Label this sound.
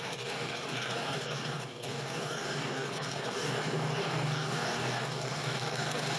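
drill press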